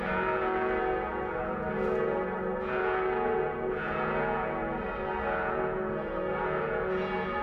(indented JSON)
{
  "title": "Rue Cardinale, Aix-en-Provence, Frankreich - Hotel Cardinal, backyard, quiet morning and churchbells",
  "date": "2021-10-17 09:40:00",
  "description": "Soundscape of the hotels backyard, recorded on the windowsill of the bathroom. Sounds of birds, something that sounds like a vacuum cleaner, water running down a drain, a car, finally the bells of the nearby church. Binaural recording. Artificial head microphone set up on the windowsill of the bathroom. Microphone facing north. Recorded with a Sound Devices 702 field recorder and a modified Crown - SASS setup incorporating two Sennheiser mkh 20 microphones.",
  "latitude": "43.53",
  "longitude": "5.45",
  "altitude": "197",
  "timezone": "Europe/Paris"
}